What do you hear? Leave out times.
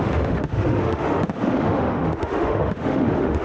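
Aerial firework shells bursting in a dense, unbroken barrage of bangs.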